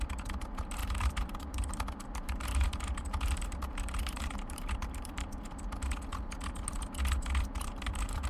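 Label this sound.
keyboard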